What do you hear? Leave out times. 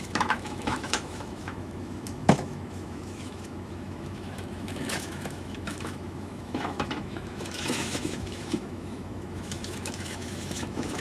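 Artificial flowers being handled and arranged: intermittent rustling and crinkling of plastic stems and leaves.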